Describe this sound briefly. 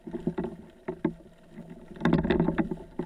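Muffled, irregular sloshing and splashing of water, heard underwater through a waterproof camera housing, with a few sharp knocks. The surges come and go unevenly, several of them loud, without any regular beat.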